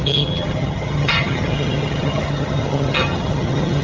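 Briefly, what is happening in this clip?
Police vehicle siren in a rapid yelp.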